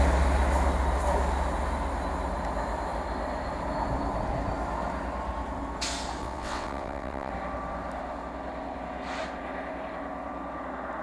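A Class 67 diesel locomotive and its loco-hauled coaches passing and pulling away. The two-stroke V12 engine's low drone and the wheel and rail noise fade steadily as the train goes off into the distance.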